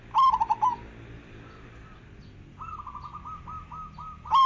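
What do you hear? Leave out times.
Local zebra dove (perkutut) singing.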